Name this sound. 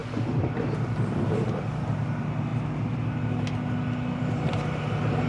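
truck door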